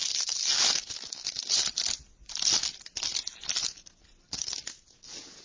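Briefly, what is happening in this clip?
Foil trading-card pack being torn open and its wrapper crinkled.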